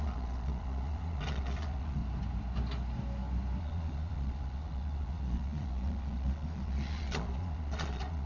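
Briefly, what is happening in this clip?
Cat hydraulic excavator digging: its diesel engine runs with a steady low drone, broken by occasional short knocks and clanks from the bucket working the dirt.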